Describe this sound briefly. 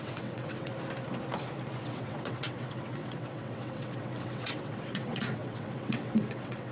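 Plastic snap-together circuit kit pieces clicking as they are pressed onto a plastic base grid: about ten sharp, irregular clicks over a faint steady hum.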